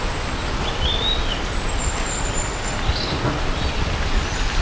Soundscapes > Nature
20250312 Collserola River Birds Person Dog Calm Perfect Chill
Birds, Perfect, Person, Dog, Collserola, Chill, Calm, River